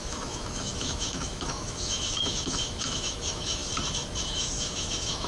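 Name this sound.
computer clicks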